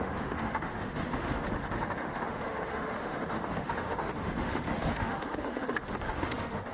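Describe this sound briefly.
Mountain bike riding over a gravel trail: tyres crunching on loose stones and the bike rattling with many small knocks, under steady wind rush on the camera's microphone.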